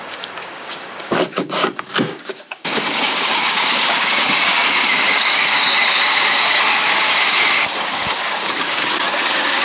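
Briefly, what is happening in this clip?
Electric drive motors and gearboxes of a Peg Perego John Deere ride-on toy, upgraded for speed, whining steadily as it drives.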